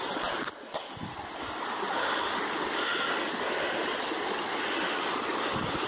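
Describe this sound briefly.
Shallow rocky river running: a steady rush of flowing water.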